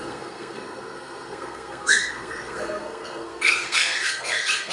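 Beagle puppies yipping at play: one sharp high yelp about two seconds in, then a quick run of short, high yips from about three and a half seconds in.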